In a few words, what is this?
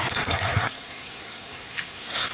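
hand saw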